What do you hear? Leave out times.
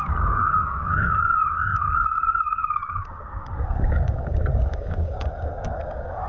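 Wind rushing past a camera mounted on kite lines, with low buffeting and a high whistle that wavers in pitch and drops out a few times as the kite moves.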